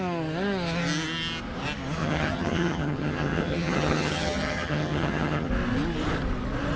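Several small pit bike engines revving up and down as the bikes race around the track, their pitches overlapping and rising and falling.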